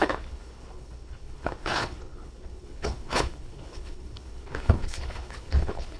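A taped cardboard shipping box being handled: fingers pick at torn paper tape on a corner and turn the box over, giving irregular taps, scrapes and short crinkly rustles.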